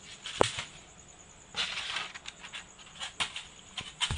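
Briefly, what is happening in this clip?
Cardboard box flaps being folded back and handled.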